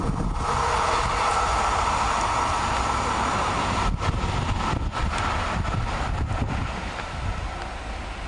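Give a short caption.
Electric commuter trains on an electrified line.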